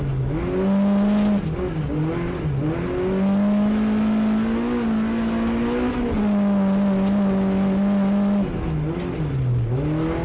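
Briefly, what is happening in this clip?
Rally car engine heard from inside the cabin, held at high revs and dipping sharply several times as the driver lifts off and changes gear.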